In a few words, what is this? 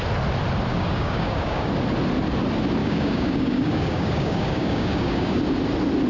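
wind noise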